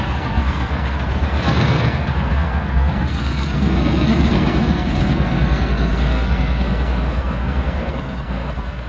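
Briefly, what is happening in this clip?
A motor engine running.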